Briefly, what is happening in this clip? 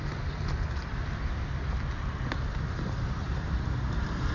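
Road traffic on the street alongside.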